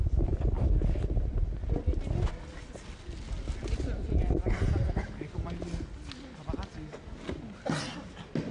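Indistinct voices and bustle of players gathering at the team bench in a sports hall, with irregular thuds and footsteps. Two sharp knocks come less than a second apart near the end.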